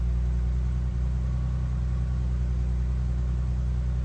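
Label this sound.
car engine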